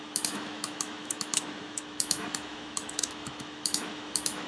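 Computer keyboard keys and mouse buttons clicking, about a dozen short clicks at uneven spacing, over a faint steady hum.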